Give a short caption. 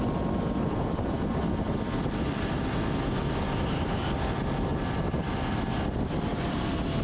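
Aprilia RS250's two-stroke V-twin engine at racing revs.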